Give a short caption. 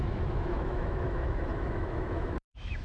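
Strong wind buffeting the microphone.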